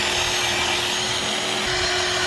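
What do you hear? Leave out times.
Cordless drill spinning a bristle brush against the metal barrel of a three-piece wheel, scrubbing off old silicone sealant. A steady motor whine under a continuous rough scraping hiss.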